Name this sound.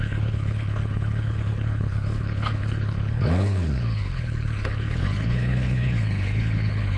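motorcycle engine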